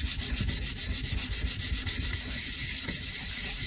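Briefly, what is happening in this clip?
Steel Dnepr 650 engine tappet being lapped by hand on sandpaper laid on a flat steel plate to resurface its worn face: a steady, fast, scratchy rubbing.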